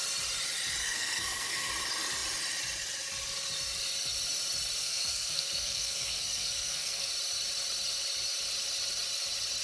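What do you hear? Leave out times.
Homemade chain-driven cutter's 250 W, 24 V DC motor switched on and running unloaded. It drives a roller chain to a small toothed disc and makes a steady whine over a fast, low rattle.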